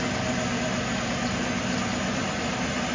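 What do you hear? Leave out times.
Nortec Primus P6 commercial washing machine running through a wash, a steady motor hum over a hiss.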